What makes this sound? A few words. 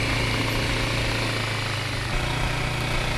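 ATV engine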